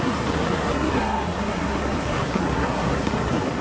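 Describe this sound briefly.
Keihan 800 series electric train running on street track.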